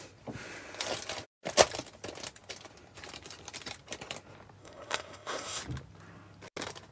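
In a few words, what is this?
paper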